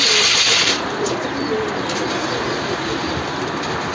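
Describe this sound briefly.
Pigeons cooing in short, warbling calls throughout.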